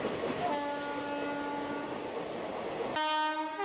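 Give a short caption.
Railway coaches rolling past close by.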